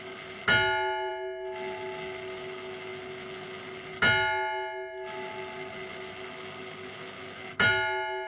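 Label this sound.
church bell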